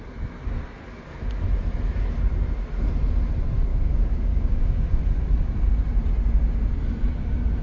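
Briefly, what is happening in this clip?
Road and wind noise inside a moving car with a rear window open.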